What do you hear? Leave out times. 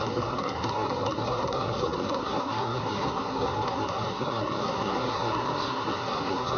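Children's ride-on train running: a steady mechanical rumble of the cars travelling along the track.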